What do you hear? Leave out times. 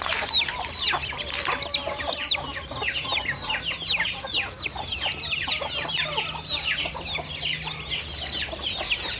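Young Aseel and Erode chicks peeping continuously: many short, high, falling peeps overlapping from several birds at once.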